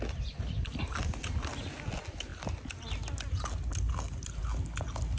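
Close-up chewing of a mouthful of shredded papaya salad: irregular crunching clicks, several a second.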